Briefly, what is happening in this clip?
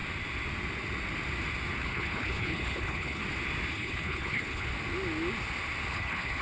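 Steady rush of wind over the camera microphone during a paraglider flight.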